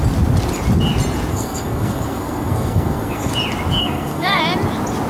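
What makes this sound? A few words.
outdoor ambience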